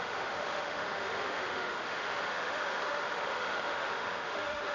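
Heavy diesel engine idling steadily, with a steady whine over the engine noise.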